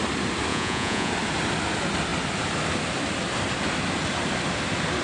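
Steady, loud rush of river rapids pouring over a waterfall.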